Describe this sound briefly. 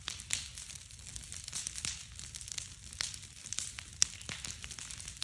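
Large wood bonfire crackling, with frequent irregular sharp pops over a steady low rumble.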